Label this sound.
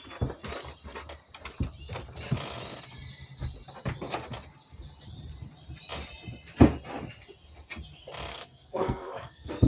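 rooster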